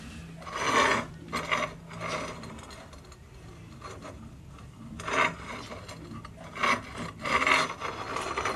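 Several short scrapes and rubs as brick pieces and an aluminum brazing rod are slid and shifted over a stone tile around an aluminum workpiece.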